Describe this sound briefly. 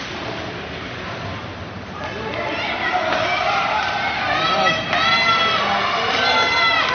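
Ice hockey game in an arena: a steady mix of high-pitched voices of players and spectators shouting and calling out. Scattered sharp knocks and slaps come from sticks, the puck and the boards.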